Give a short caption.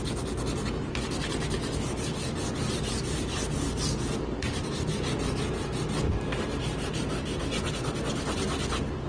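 A green crayon rubbed rapidly back and forth across paper on a clipboard, pressed lightly to shade.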